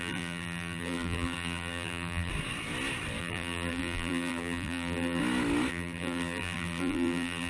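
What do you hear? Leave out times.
KTM motocross bike's engine ridden hard, its revs rising and falling over and over as the rider accelerates, shifts and backs off around a dirt track, heard from on board.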